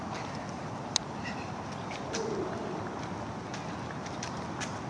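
Racewalkers' shoes tapping lightly and irregularly on the asphalt road as they pass, over a steady outdoor background hiss, with one sharper click about a second in.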